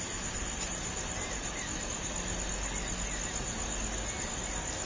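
Crickets trilling steadily at one high, even pitch over a faint background hiss, with a few small, quiet chirps.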